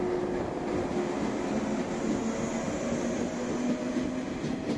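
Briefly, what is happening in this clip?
Electric multiple unit (Okayama depot set A01) running past along the tracks, a steady hum and rumble that fades as the train draws away.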